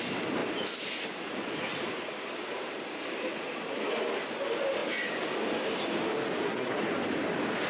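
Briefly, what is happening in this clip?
Freight train cars, boxcars and centerbeam lumber flatcars, rolling steadily past, giving continuous wheel-on-rail noise.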